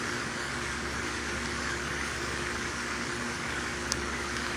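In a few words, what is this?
background noise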